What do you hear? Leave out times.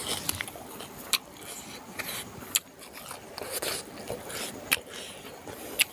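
Close-up eating sounds: a man chewing smoked pork and rice, with many irregular wet mouth clicks and smacks, and his fingers scraping and squeezing rice on a banana leaf.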